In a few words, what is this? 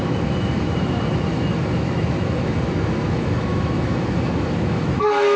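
locomotive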